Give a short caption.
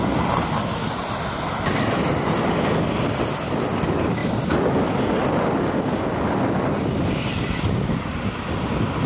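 Inline skate wheels rolling over asphalt, a steady rumble, with wind buffeting the microphone.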